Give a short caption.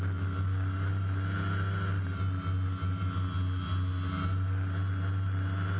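DJI Phantom quadcopter's four electric motors and propellers whirring steadily in flight, heard from the GoPro mounted on the drone; the pitch wavers slightly as the motors adjust speed.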